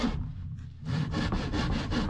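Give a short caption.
Manual handsaw cutting through a sheet of oriented strand board (OSB) with a steady run of back-and-forth strokes.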